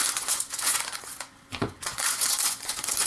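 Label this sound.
card pack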